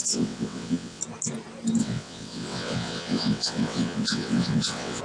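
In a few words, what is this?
computer mouse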